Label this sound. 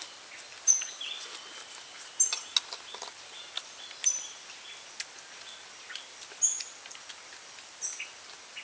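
bird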